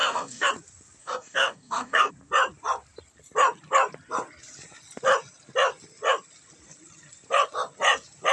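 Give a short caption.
A dog barking over and over, in quick runs of short barks with brief pauses between runs.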